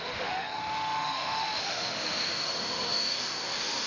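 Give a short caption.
A Boeing 747's four jet engines passing low overhead on final approach.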